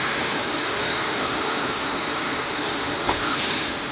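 Marinated chicken pieces sizzling in a hot electric nonstick skillet on medium heat, a steady hiss as more pieces are laid flat on the pan.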